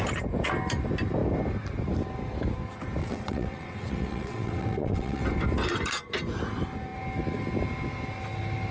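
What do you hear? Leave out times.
Tractor running under a steady mechanical drone, with a few sharp metal clanks and rattles from the grain drill's frame and wheels as it is set into road-transport position.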